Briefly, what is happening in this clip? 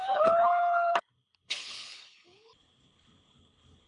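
Small firework rockets launched from a remote-controlled launcher: a loud hissing whoosh at ignition.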